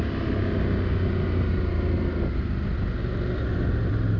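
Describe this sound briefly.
KTM 790 Adventure R's parallel-twin engine running under way, its note rising and falling repeatedly with the throttle.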